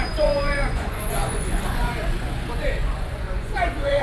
Kangding Rd., Wanhua Dist., 台北市 - Roadside
Wanhua District, Taipei City, Taiwan, 31 October 2012